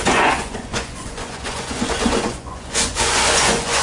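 Cardboard boxes rubbing and scraping against each other as a snug inner box is worked up and out of its outer carton. There is a sharp knock about three seconds in, followed by steady scraping.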